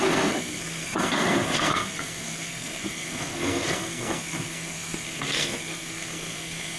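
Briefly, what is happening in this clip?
Sewer inspection camera's push cable being pulled back out of a kitchen drain line.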